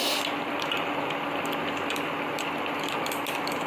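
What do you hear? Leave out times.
Hand mixing and squeezing curd with gram flour in a steel bowl.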